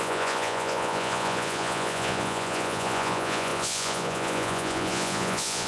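Spinning coaster car clattering up its chain lift, a steady mechanical rattle and ratcheting. Two short hissing swells come through, one near the middle and one near the end.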